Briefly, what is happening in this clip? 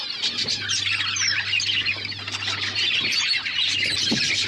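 Budgerigars chattering: a dense, continuous stream of chirps, warbles and sharper squawks.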